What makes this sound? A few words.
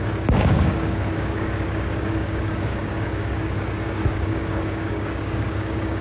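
fireworks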